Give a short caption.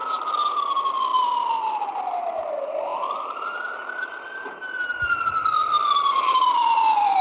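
Emergency vehicle siren in a slow wail: each cycle climbs quickly in pitch.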